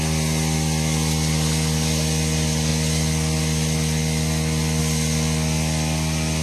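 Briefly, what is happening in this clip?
A pump engine runs at a constant speed, feeding the fire hoses, with no change in pitch, under the hiss of water spraying from the nozzles.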